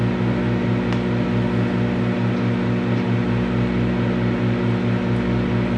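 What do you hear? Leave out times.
Microwave oven running: a steady low electrical hum over the whir of its fan.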